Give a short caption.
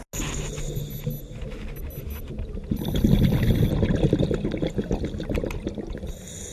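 Scuba diver breathing through a regulator underwater.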